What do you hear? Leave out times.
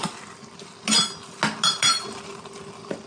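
Metal spoon stirring minced beef keema in a metal pot, clinking and scraping against the pot's side in scattered light knocks.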